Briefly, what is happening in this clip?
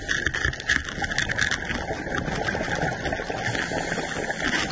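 Underwater noise picked up by a GoPro in its housing.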